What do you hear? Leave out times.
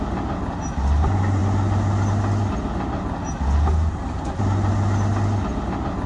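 Heavy diesel construction machinery (bulldozer and dump truck engines) running under load.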